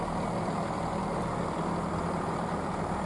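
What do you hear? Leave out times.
Chiltern Railways Class 165 diesel multiple unit's underfloor diesel engines running steadily at the platform, a low, even engine sound.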